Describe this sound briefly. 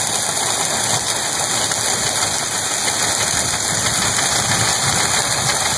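Feed auger system running: a steady mechanical whir and hiss with irregular low knocking and rattling underneath.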